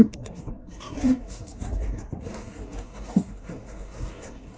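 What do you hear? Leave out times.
A Yorkshire terrier scuffles and rolls about on a rug after a bath.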